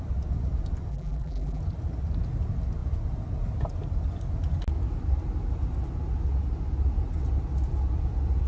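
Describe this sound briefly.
Steady low rumble of a car driving along, road and cabin noise heard from inside the car.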